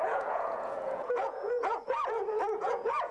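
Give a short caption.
Dogs in shelter kennels barking and yelping, with many short barks at different pitches overlapping one another.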